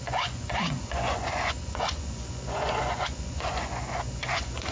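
A small plastic spreader scraping over a stencil on paper, pushing gold metallic ink through it: a run of faint short scratches, with a longer scrape about three seconds in.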